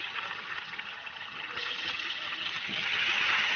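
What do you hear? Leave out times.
Vegetables sizzling in hot oil in a steel wok.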